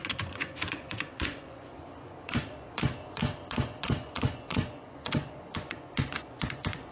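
Keys being typed on a Tecware Phantom mechanical keyboard fitted with its stock Outemu red linear switches: sharp separate key clacks, a quick run in the first second and a half, then after a short pause a steady two to three strokes a second. The owner finds these switches squishy and says they make a horrible ringing sound when typed on.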